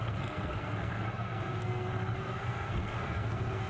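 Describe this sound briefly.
Truck's engine and road noise heard from the cab: a steady rumble with a whine that slowly wavers in pitch.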